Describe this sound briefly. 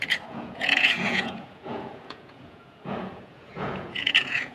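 A metal blade scraping a slate pencil in quick, short strokes, each one a crisp, gritty scrape as the soft stone shaves off.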